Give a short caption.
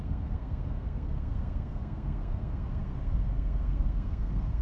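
City street traffic heard from a bicycle.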